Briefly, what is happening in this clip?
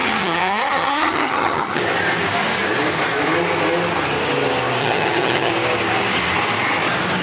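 Drift car engine at high revs with tyre squeal, the revs dipping and climbing again as the car slides.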